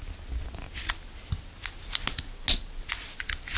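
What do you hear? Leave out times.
Keystrokes on a Cherry MX mechanical keyboard.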